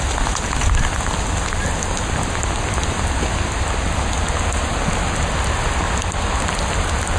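Steady rain falling on wet tarmac, with sharp ticks of individual drops landing close by. A low rumble runs underneath, with one bump about a second in.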